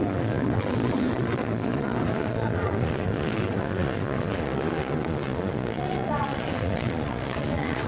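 Plastic shopping bags rustling and crinkling close to the microphone as packed groceries are handled, with scattered small clicks and faint voices in the background.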